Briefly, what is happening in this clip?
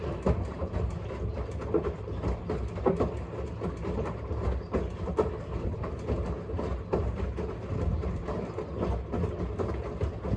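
LG 7 kg front-loading washing machine's drum turning during a rinse: wet laundry tumbling and water sloshing over the motor's low rumble, with irregular soft knocks.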